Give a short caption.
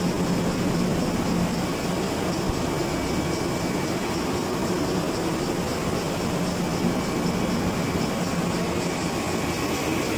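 Air-conditioning unit running: a steady fan and motor hum with a few steady tones.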